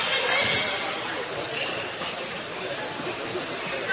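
A basketball being dribbled on a hardwood gym floor, with high sneaker squeaks and spectators talking.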